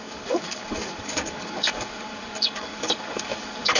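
Light scrapes and taps of hand tools being handled on a steel workbench, scattered every half second or so, with a louder metal clank near the end.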